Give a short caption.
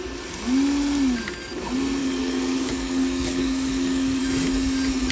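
Small electric motor of an RC dump truck's tipping mechanism whining.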